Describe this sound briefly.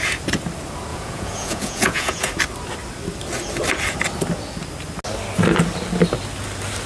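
Kitchen knife cutting limes against a wooden cutting board.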